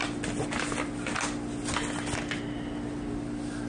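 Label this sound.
rustling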